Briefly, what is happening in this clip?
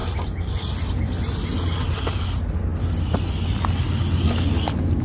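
Hobby Plus CR-18 1/18-scale RC crawler's electric motor and geared drivetrain running with a steady low hum as the truck crawls over rock, with scattered light clicks.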